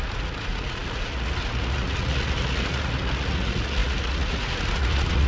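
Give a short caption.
Rain falling on a car's windshield and roof, heard from inside the car, over the low rumble of engines in slow traffic.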